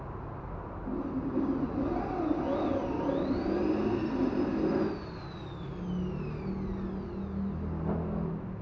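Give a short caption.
A hand-held electric drill boring into the wooden bridge area of an acoustic guitar top.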